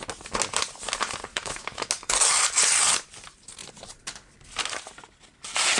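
A brown kraft paper envelope being handled and torn open: a run of crinkling and rustling paper, with one longer, louder tear about two seconds in.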